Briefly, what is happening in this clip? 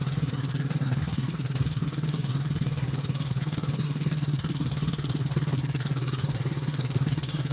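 Outrigger bangka boat's engine running at a steady cruising speed, a constant drone with an even rush of wind and water over it.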